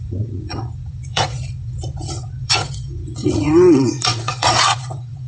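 A metal spoon clinks and scrapes against a metal mixing basin as sweet potato sticks are stirred into wet batter, in separate strokes about a second apart. A steady low hum runs underneath.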